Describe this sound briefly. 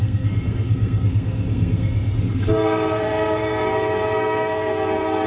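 CSX freight train's diesel locomotives approaching with a steady low rumble, the lead locomotive sounding its multi-note air horn.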